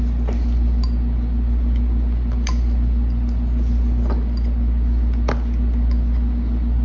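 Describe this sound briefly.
Carving knife slicing small chips from a block of wood by hand, heard as irregular short snicks and scrapes. A steady low hum runs underneath and is the loudest sound.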